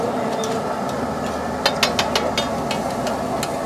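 Metal spatula scraping and clacking on a large flat iron tawa while tomato masala fries in peanut oil, over a steady noisy background. There is a quick run of sharp clacks about two seconds in, and a few more spaced out after that.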